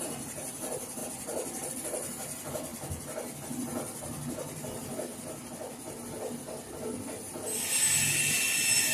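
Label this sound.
bandsaw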